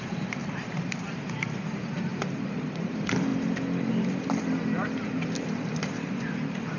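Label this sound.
pickleball paddle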